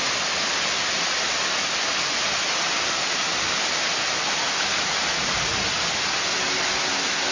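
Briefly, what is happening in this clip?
Waterfall dropping down a rock cliff into a plunge pool, rushing as a steady, even hiss.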